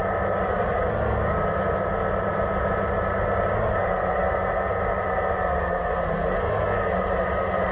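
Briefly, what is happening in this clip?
Quadcopter drone's motors and propellers whirring steadily, heard from the camera on board.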